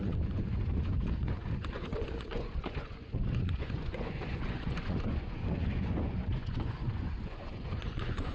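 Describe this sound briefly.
Wind buffeting a GoPro's microphone during a fast descent on a Mondraker Level R e-mountain-bike, over the rumble of knobby tyres rolling on a loose dirt trail, with frequent short clicks and rattles from the bike over the bumps.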